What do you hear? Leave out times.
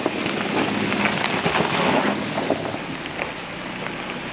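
Off-road 4x4 crawling over a rough, washed-out trail: constant crackling and small knocks of tyres over rocks and branches.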